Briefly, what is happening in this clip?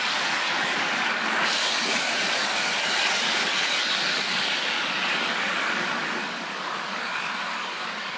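Steam from LNER Peppercorn A1 locomotive 60163 Tornado blowing out at the front, by the cylinders, as a loud steady hiss.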